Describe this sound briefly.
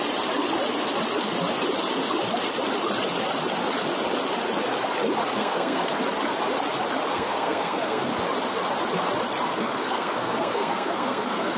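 Shallow river running over stones in a riffle.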